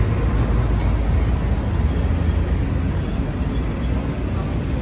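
Steady low rumbling city street noise, with no distinct event standing out.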